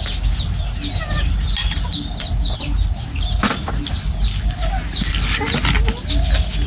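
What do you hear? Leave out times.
Chickens clucking in the background.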